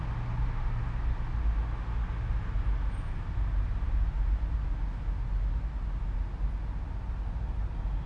all the mornings of the ... - aug 29 2013 thursday 07:30
Maribor, Slovenia